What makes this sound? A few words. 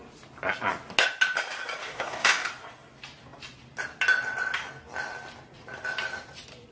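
clatter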